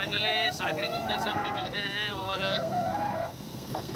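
A man talking over the steady rush of wind and road noise of a moving motorbike, with the speech pausing briefly near the end.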